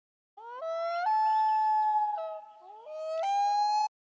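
An animal's long wailing call: held notes that break upward in pitch, sag in the middle and rise again, ending abruptly.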